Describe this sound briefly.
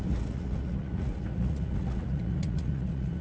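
Cabin noise of a Boeing 737-800 airliner heard from a passenger seat.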